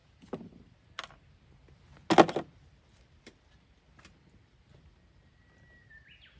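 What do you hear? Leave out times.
Scattered metallic clicks and clinks of rusty forklift drum-brake parts and tools handled by hand.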